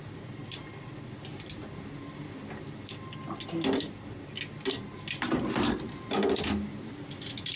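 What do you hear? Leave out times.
Wooden spatula clacking and scraping against a frying pan as spaghetti is stirred and tossed, in irregular knocks with short gaps between them.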